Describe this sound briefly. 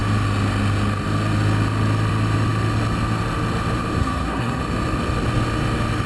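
BMW R1200GS Adventure's flat-twin engine running steadily as the motorcycle rides downhill through bends, with a constant low hum under wind and tyre-on-asphalt noise on the low-mounted camera's microphone.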